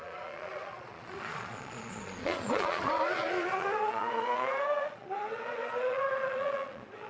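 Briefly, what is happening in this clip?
A rally car's engine accelerating hard past.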